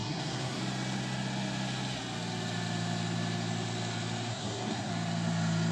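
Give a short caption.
A Kubota rice combine harvester's engine running steadily under load while it cuts.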